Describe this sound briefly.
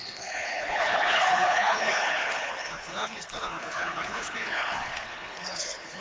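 Basketball bouncing on a hardwood gym court, with shoe squeaks and players' voices echoing in the hall.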